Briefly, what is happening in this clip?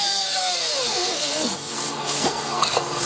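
Air die grinder with a small cut-off wheel whining as it cuts into a fiberglass bumper cover. Its pitch sags and picks up again several times as the wheel bites into the material and comes free.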